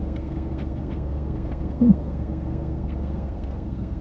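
Steady low hum inside a car cabin, with a short 'mm' from a person tasting food about two seconds in.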